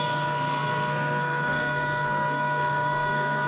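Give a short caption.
Fire engine's pump running steadily as a hose plays water on a burning car: a constant machine whine of several tones over a rushing hiss of water and fire.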